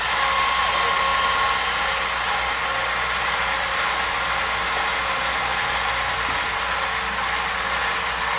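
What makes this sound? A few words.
telescope mount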